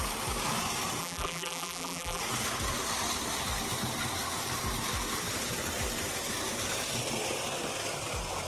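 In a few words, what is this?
creek water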